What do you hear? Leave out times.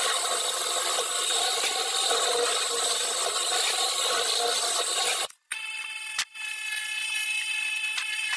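Drill press boring into a wooden block: a dense, noisy grinding whir.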